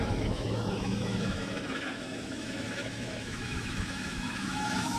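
Norwood Lumberlite ML26 band sawmill running steadily, its engine and band blade sawing along a maple log. The sound cuts off suddenly just before the end.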